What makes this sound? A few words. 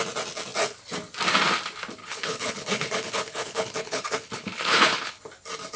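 knife cutting rubber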